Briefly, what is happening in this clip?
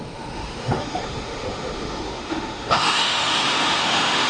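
Heisler geared steam locomotive.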